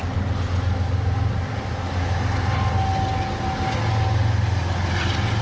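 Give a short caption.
Freight train rolling past: a steady low rumble of diesel locomotives and cars.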